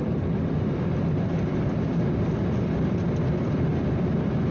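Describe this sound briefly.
Steady engine and rushing-air noise inside the cabin of an Embraer 190 jet airliner in flight.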